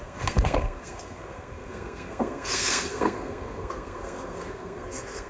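Handling noise from a large Batmobile model being turned around on its display stand. A few light clicks and knocks come in the first second, then a brief rubbing sound about three seconds in and faint ticks near the end.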